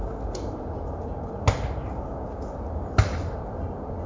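Great tits pecking and hammering at sunflower seeds in the seed head: two loud sharp taps about a second and a half apart, with fainter taps between, over a steady low rumble.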